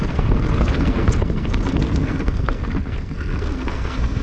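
Wind rumbling across the microphone of a mountain bike rider's camera, with the tyres rolling over a dry dirt trail and a few sharp rattles from the bike.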